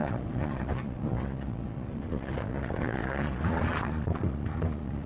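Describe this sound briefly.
A cardboard fireworks box being handled and turned over by hand: irregular rustling and scraping.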